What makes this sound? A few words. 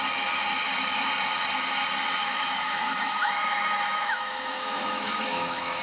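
CNC router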